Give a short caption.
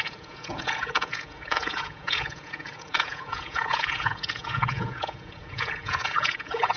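Wet mud and water being worked by hand.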